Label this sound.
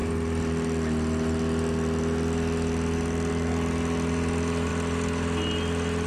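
car engine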